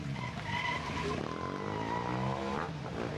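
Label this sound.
motorcycle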